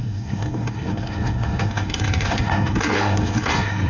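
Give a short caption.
Plastic CD jewel cases clicking and clacking as they are handled and sorted, with a few sharper knocks.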